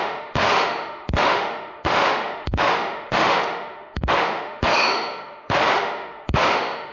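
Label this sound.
pistol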